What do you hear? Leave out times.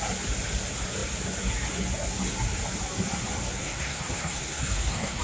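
Steady rumble and hiss of a small steam train running along the track, heard from an open passenger car behind the locomotive.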